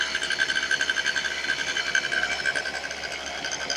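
Honda Dio AF27's 50cc two-stroke single-cylinder engine idling steadily with a fast, even pulse. It is running again after refuelling, which shows the stall was caused by an empty fuel tank.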